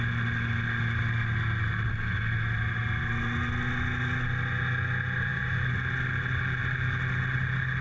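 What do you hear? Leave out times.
Motorcycle engine running steadily at road speed under a strong rush of wind, heard from a camera mounted on the bike; the engine note shifts a few times.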